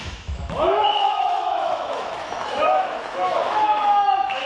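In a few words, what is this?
volleyball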